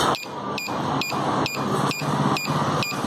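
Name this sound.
buzzer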